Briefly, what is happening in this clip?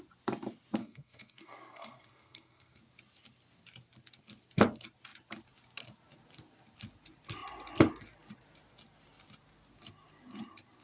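Scattered small clicks, taps and scrapes of a hand screwdriver turning the screws of a wall outlet and knocking against its metal parts.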